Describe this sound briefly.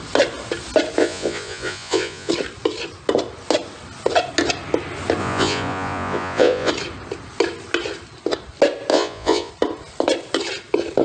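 Metal spatula scraping and clattering against a stainless steel wok as egg and vegetables are stir-fried, over a steady sizzle.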